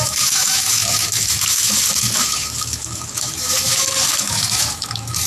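Dry twigs and dead leaves rustling and crackling as a small child's hands push into and pull at a brush pile, a dense run of small snaps and rustles.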